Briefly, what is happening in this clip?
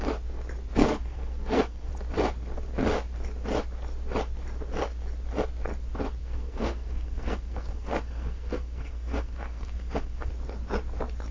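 Close-miked chewing of chocolate-coated Tim Tam biscuits.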